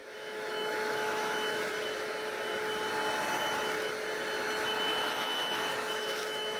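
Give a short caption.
Hoover Cruise 22-volt cordless stick vacuum running on a hard floor, a steady motor whine with a high tone over a rush of airflow.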